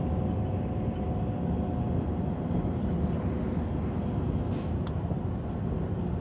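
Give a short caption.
Scania 164L 580's V8 diesel engine running steadily, heard from inside the truck's cab while it travels downhill; its hum sinks slowly in pitch over the first two-thirds. A few light cab knocks come through now and then.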